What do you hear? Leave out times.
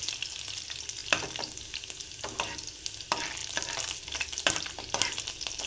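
Chopped garlic sizzling in hot oil in an aluminium pan, stirred with a steel spoon that scrapes and clicks against the pan many times.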